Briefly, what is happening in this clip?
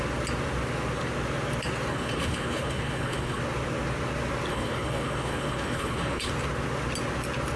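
Knife and fork clicking and scraping on a plate while cutting asparagus: a few short, sharp clicks, three of them standing out, over a faint steady room hum.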